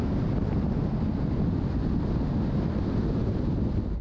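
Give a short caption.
Van on the move.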